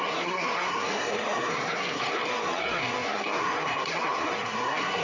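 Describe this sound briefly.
New York City subway train running at speed along elevated track, heard from inside the front car: a steady running noise with scattered clicks.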